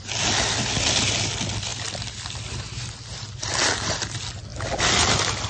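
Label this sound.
plastic bag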